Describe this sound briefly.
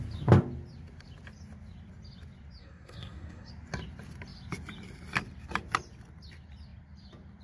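A few sharp knocks and clinks of hand tools against metal mower parts.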